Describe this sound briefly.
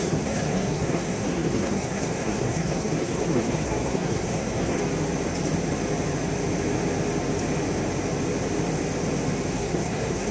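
Automated pick-and-place machine with six Ezi-Servo axes running.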